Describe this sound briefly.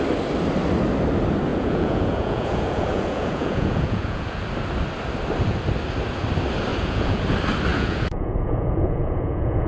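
Rough sea surf breaking and washing against a rock ledge, with wind buffeting the microphone.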